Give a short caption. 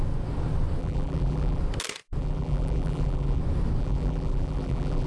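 Loud, steady road and wind rumble from a car driving along a highway, heard on the camera microphone inside the car.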